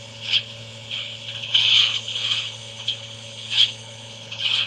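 Sound decoder speaker in a Dapol OO gauge Terrier model steam locomotive standing still, playing short, irregular hissing and scraping steam-engine sounds, about six of them, over a faint steady hum.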